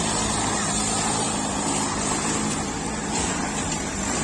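Forklift engine running steadily at idle, a constant low drone.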